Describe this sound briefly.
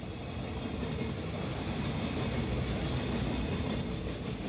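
A freight train hauled by an EF66 electric locomotive running past at speed.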